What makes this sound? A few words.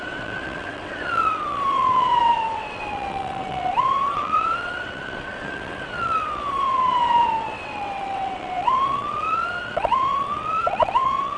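siren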